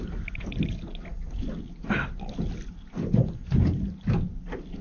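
A blue catfish thrashing and splashing at the water's surface beside the boat as it is grabbed by hand: a run of irregular splashes.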